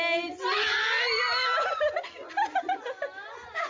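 Several people shrieking and squealing in excited surprise, with one long high scream from about a second in, then breaking into overlapping laughter and chatter.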